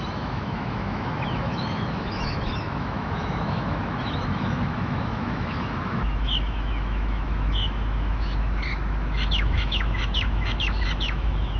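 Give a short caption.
Birds calling: short, sharp, high chirps scattered through.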